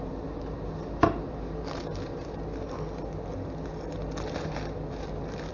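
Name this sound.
plastic bag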